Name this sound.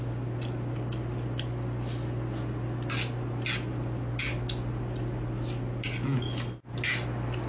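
cutlery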